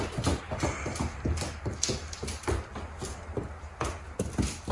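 Small goat hooves clattering on a wooden floor as two Nigerian dwarf goats trot about: a quick, irregular run of light knocks that thins out after the first couple of seconds, with a few sharper single steps near the end.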